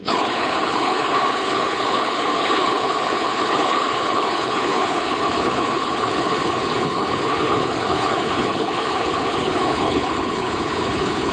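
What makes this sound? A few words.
propane torch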